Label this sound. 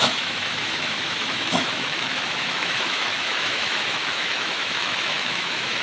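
rain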